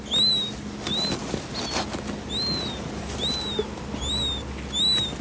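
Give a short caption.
Newly hatched quail chicks peeping.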